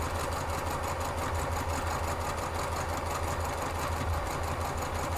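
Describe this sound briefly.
Juki sewing machine stitching a straight seam through interfaced fabric panels. A few light clicks come first.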